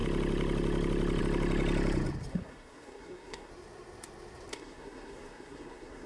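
Kubota D722-E three-cylinder diesel engine running steadily, then shutting off about two seconds in and running down to a stop with a final thump. Afterwards only a faint hum and a few light ticks remain.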